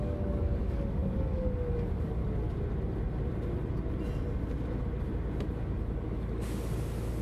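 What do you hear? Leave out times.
Setra S 315 UL bus with manual gearbox.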